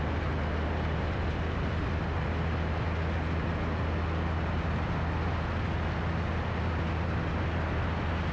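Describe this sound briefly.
Cessna 177RG Cardinal's four-cylinder Lycoming engine and propeller running at low approach power: a steady low drone that does not change.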